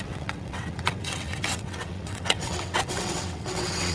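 Aviation tin snips cutting sheet-metal flashing, a string of sharp snips roughly two a second over a steady low hum.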